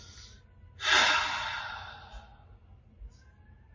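A man taking a slow, deep breath: a faint inhale at the start, then about a second in a long audible exhale that fades away over about a second and a half.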